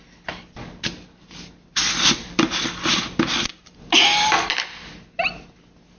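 Plastic supplement tubs being handled: a few light clicks of the scoop, then two stretches of plastic rubbing and scraping as the screw-top lids are twisted, the second with a faint squeak.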